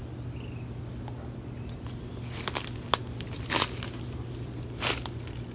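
Footsteps crunching and crackling through dry leaves and undergrowth, a handful of sharp steps between about two and a half and five seconds in, over a steady high-pitched insect trill.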